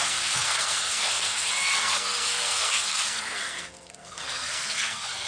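Water running and splashing as rocks are rinsed out of a rock tumbler barrel. The flow cuts off briefly about four seconds in, then resumes more quietly.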